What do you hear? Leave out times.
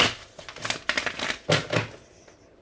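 A deck of tarot cards being shuffled by hand.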